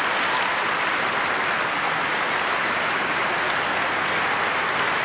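Large audience applauding steadily, a dense, even wash of clapping.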